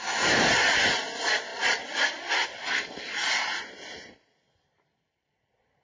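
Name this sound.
model rocket motor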